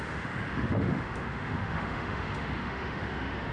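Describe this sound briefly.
Steady outdoor city ambience: road traffic and wind on the phone microphone, with indistinct voices close by.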